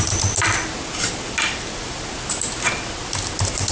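Computer keyboard being typed in short bursts of a few quick keystrokes, with pauses between the bursts, as a password is entered.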